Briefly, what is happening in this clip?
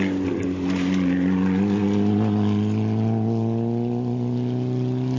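VW Golf rally car's engine revving hard on a gravel stage, its pitch climbing and dropping back with each gear change, heard in a few separate passes.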